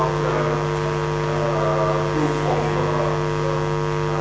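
Steady electrical mains hum from the sound system, with a faint voice now and then.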